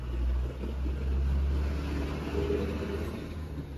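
A low, steady rumble that swells through the middle and eases off near the end.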